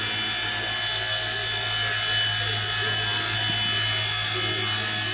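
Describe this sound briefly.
Small electric indoor R.C. helicopter in flight.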